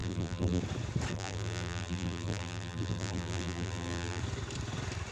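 Motorcycle engine running as the bike rolls down a rough dirt footpath, with a few sharp clattering knocks from bumps in the track.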